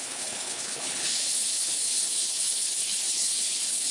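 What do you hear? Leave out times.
Compressed air hissing inside a Kitamura Mycenter 2 vertical machining center, over the machine's steady running hum.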